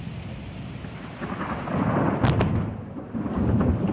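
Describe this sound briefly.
Thunderstorm: steady rain falling throughout while thunder rumbles in several rolling swells.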